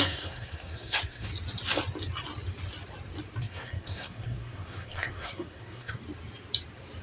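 Close-up mouth sounds of a person chewing a mouthful of basmati rice: soft, irregular wet clicks and smacks, with fingers gathering rice on the tray between bites.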